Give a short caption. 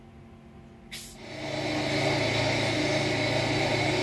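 Played-back engine-like machine noise from a model railway's sound system.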